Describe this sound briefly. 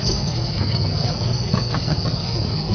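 Steady high-pitched drone of insects, crickets or cicadas.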